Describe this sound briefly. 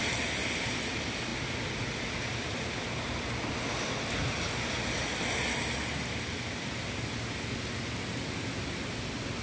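Heavy thunderstorm rain pouring steadily, with wind in the trees.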